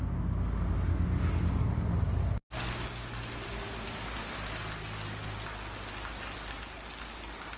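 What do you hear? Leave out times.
Heavy rain pouring steadily on a road, an even hiss.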